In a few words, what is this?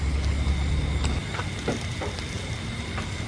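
grilling prawns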